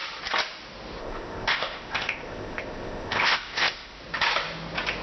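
Nerf foam dart blaster being primed and fired several times: a string of short, sharp clacks and pops, roughly eight in loose pairs.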